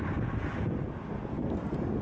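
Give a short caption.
Claas Lexion 770 combine harvester running under load as it harvests corn with its 8-row picker header: a steady machine drone, with gusts of wind buffeting the microphone.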